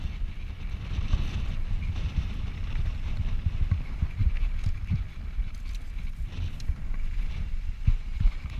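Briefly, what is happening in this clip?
Yeti SB5 full-suspension mountain bike riding down rough, rocky dirt singletrack, picked up by a chest-mounted camera: a steady, irregular clatter of knocks and thumps from the tyres, suspension and frame over rocks and ruts.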